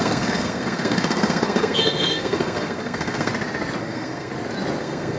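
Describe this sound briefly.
Hot oil sizzling steadily as dough sticks deep-fry in a large wok, mixed with street traffic noise.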